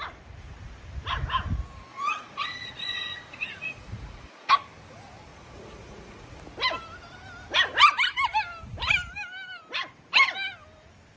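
Puppy yips and whines: short high-pitched yelps scattered throughout, a drawn-out whine about two and a half seconds in, and a quick run of yaps past the middle.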